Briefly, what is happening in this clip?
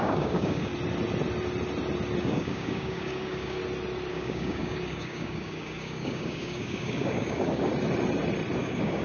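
Wind buffeting the microphone of a moving motor scooter, with the scooter's engine running underneath.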